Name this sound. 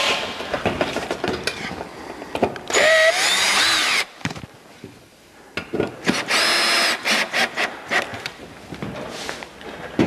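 cordless drill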